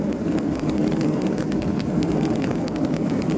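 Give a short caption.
Airliner's jet engines at takeoff power, heard from inside the cabin as a loud, steady, low-pitched noise through liftoff and the initial climb.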